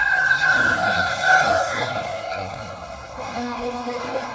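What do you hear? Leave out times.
Passing emergency vehicle sirens: a wail sliding slowly down in pitch.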